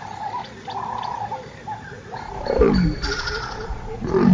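Leopard giving two short calls a second and a half apart, each falling steeply in pitch, with faint chirping in the background.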